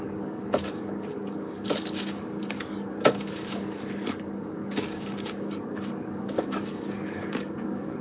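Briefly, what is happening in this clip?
Raw, oil-coated chicken wings being laid one by one onto a baking tray: irregular light taps and clicks over a steady low hum.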